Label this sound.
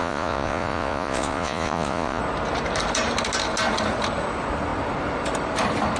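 curling machine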